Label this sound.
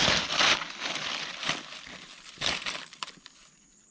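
dry leaves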